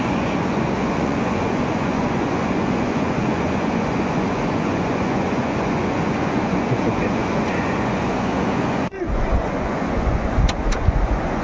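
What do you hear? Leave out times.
Fast river rapids rushing steadily over rocks.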